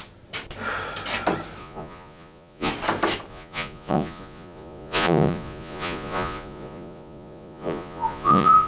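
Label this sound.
whistling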